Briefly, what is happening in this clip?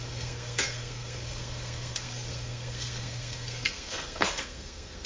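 Metal tongs clicking and knocking against a stainless steel pan as fish pieces are turned, over a faint sizzle of fish simmering in a little water.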